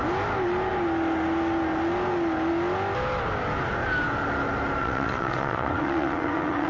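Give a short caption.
410 sprint car's V8 engine heard onboard while racing on a dirt oval, running hard the whole time, its pitch rising and falling again and again as the throttle comes on and off through the turns.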